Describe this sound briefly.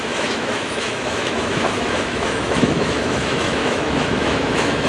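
Double-stack intermodal container train rolling past, its wheels clattering with rapid clicks over the rail.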